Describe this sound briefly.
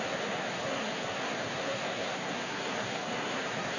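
Flooded stream swollen by a thaw and downpour, rushing as whitewater rapids over rocks: a steady roar of water that cuts in suddenly and holds even throughout.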